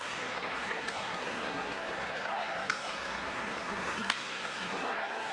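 Ice hockey game heard from the stands of a rink: a steady bed of crowd chatter and skating on the ice, broken by a few sharp clacks of sticks and puck, the loudest about three and nearly four and a half seconds in.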